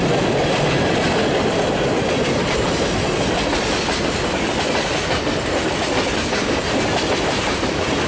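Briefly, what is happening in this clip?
Freight train of boxcars and tank cars rolling past close by: a steady rumble and clatter of steel wheels on the rails, with irregular clicks as the cars pass.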